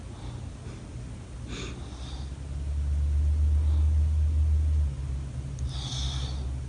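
An English bulldog snorting through his flat nose: two short snorting breaths, about one and a half seconds in and again near the end. A low rumble runs underneath and is loudest in the middle.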